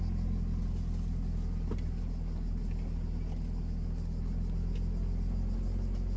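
Diesel engine of a 4x4 pickup heard from inside the cab while driving, a steady low drone that drops away suddenly at the very end.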